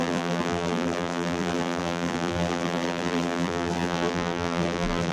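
Mountain creek rushing over boulders in white-water rapids: a steady, even wash of water.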